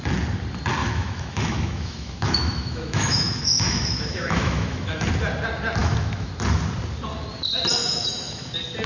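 Basketball dribbled on a hardwood gym floor: repeated bouncing thuds in a reverberant hall, with short high sneaker squeaks and players' indistinct voices.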